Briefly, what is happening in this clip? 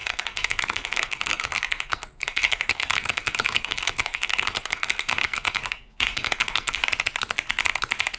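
Fast, continuous typing on a clicky mechanical keyboard: Kailh Box Navy and Cherry MX Blue switches in a Mr. Suit board packed with case foam, plate foam, PE foam and tape, giving a smooth, creamy click rather than a thock. The keystrokes run together densely, broken by a few short pauses.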